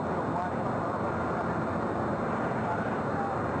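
Heavy farm machinery running steadily close by: a dense, unbroken engine noise with faint voices under it.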